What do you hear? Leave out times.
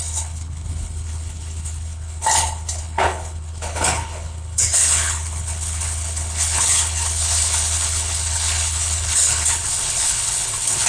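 Metal spatula stirring and scraping sago-pearl khichdi in a steel kadhai over low heat, with a light sizzle.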